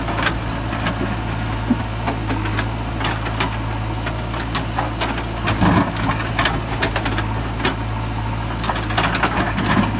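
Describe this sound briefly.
JCB 3DX backhoe loader's diesel engine running steadily while its backhoe bucket digs into broken rock.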